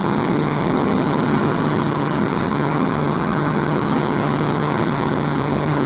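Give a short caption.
Steady roar of rushing water, even and unbroken.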